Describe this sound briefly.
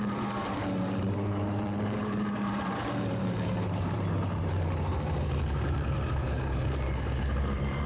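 A four-wheeler (ATV) engine running while riding.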